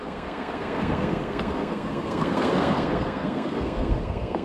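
Small waves washing and swirling over a rocky shore platform, swelling about halfway through.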